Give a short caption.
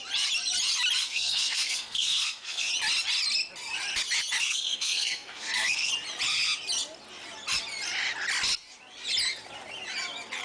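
A flock of lorikeets screeching and chattering all at once in a constant shrill chorus, with a few dull bumps here and there.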